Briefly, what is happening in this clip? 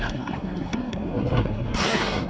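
Wind buffeting the microphone at sea, a heavy low rumble, with scattered light clicks from a big conventional fishing reel being cranked against a heavy fish.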